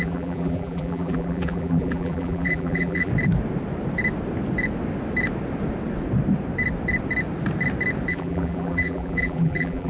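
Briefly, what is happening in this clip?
Wind rumbling on the microphone over water around a kayak, with runs of faint quick clicks from a spinning reel being cranked.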